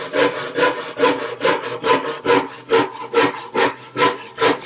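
Handsaw cutting through a pine board by hand, a steady rhythm of rasping strokes, a little over two a second.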